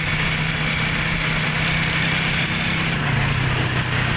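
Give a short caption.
Engine of a small open-sided passenger vehicle running steadily while under way, heard from inside the cab.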